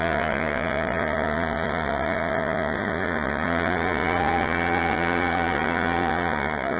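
Can-Am XMR 650 ATV's V-twin engine running steadily under way through snow, its pitch rising and falling gently with the throttle and easing slightly near the end.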